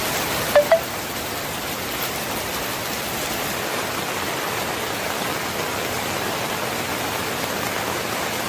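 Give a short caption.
Rain falling steadily, an even hiss.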